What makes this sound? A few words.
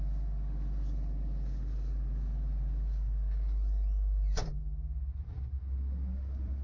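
skid-steer engine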